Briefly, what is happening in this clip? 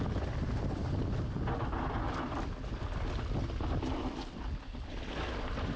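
Wind buffeting the microphone of a camera on a moving mountain bike: a loud, steady rumble with scattered knocks and rattles from the ride over the trail.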